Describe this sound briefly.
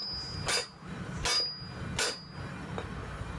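Hammer blows on a steel drift driving the wheel hub out of a Peugeot 206 steering knuckle.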